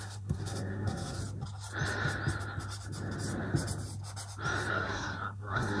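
Whiteboard marker writing words on a whiteboard: a run of faint scratchy strokes, each under a second long with short gaps between, over a steady low electrical hum.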